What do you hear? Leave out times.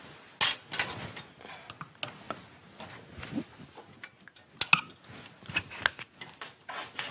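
Clothes hangers clicking and clattering on a wardrobe rail as garments are pulled off.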